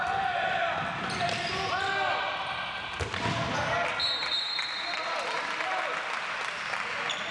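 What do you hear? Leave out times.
Handball match sounds on a wooden court: the ball bouncing and slapping repeatedly, players shouting and calling out, and several short high squeaks.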